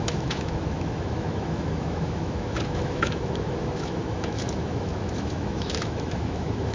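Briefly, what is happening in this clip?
House sparrows giving short, scattered chirps, a few at a time, over a steady low rumble of distant road traffic.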